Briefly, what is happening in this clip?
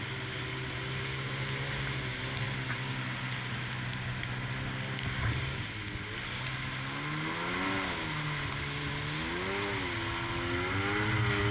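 WaveRunner personal watercraft engine running at speed over rushing water and spray. Its pitch rises and falls a few times with throttle changes.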